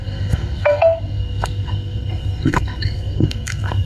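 A few faint clicks and mouth noises close to the microphone, with one brief pitched sound about a second in, over a faint steady high tone.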